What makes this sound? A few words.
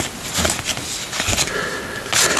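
trading cards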